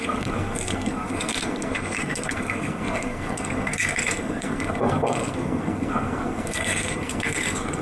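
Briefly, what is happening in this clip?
A metal spoon scraping the seeds out of slit green chillies over a plate: faint, irregular scrapes and small clicks.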